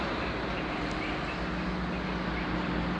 Witkiewicza, Szczecin, Poland
At the pedestrian crossing.
21 November 2010